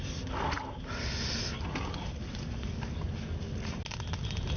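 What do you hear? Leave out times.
Dry rustling and rapid clicking over a steady low rumble.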